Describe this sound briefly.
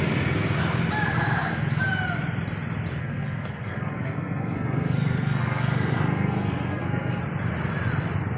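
Steady outdoor background rumble.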